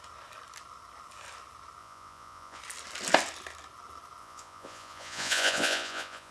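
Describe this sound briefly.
Hands turning and gripping a sealed paper instant-ramen cup, its sides rubbing and creaking under the fingers.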